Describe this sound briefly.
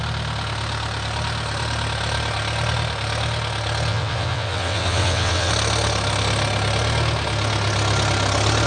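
Mahindra Yuvo 575 DI tractor's four-cylinder diesel engine running steadily while pulling a cultivator, growing louder as the tractor comes close.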